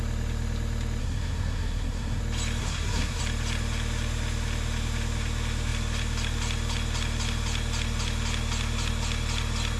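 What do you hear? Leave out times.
Kubota KX057-4 mini excavator's diesel engine running steadily.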